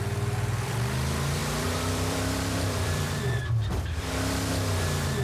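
Supercharged 454 big-block Chevy V8 of the shortened 1950 Ford F6 dump truck, heard close up at the engine while the truck drives. The engine note climbs and then falls, breaks briefly about three and a half seconds in, and pulls again.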